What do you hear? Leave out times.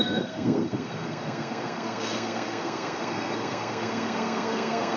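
R160A-1 subway train pulling out of an elevated station.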